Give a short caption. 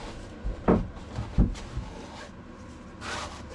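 Thuds and rustling as a large slab of upholstery foam is lifted and handled.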